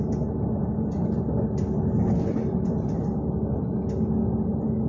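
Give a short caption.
Passenger train running at speed, heard from inside the carriage: a steady rumble with a low hum, and a handful of short clicks and knocks from the wheels and track.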